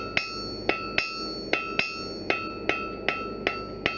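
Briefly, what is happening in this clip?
Hand hammer striking a hot iron bar on a steel anvil, drawing out a fire poker.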